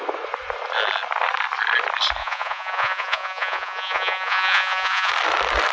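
RV ceiling air-conditioner/heater unit's blower running, a steady rush of air that grows louder over the last second or so, with a few light clicks.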